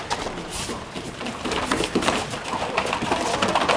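Scuffling of karate sparring on mats: a rapid series of short thuds and scuffs from feet, blows and gi fabric, growing busier about halfway through, with a few short high-pitched sounds among them.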